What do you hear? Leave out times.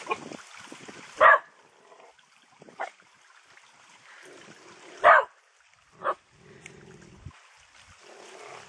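Dogs barking.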